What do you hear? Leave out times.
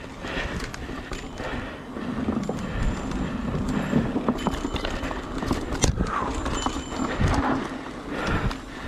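Mountain bike riding over a rough, leaf-covered dirt trail, with a steady stream of irregular knocks and rattles from the bike as the wheels hit bumps and roots, over the rumble of the tyres on the ground.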